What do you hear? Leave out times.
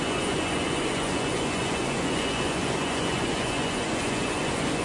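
Steady, loud machine noise: an even rushing hum with a thin high whine, without breaks or separate knocks.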